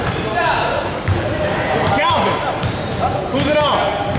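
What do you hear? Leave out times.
Indistinct voices and calls of basketball players echoing in a large gymnasium, with a basketball bouncing on the hardwood court now and then.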